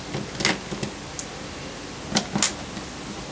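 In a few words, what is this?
screwdriver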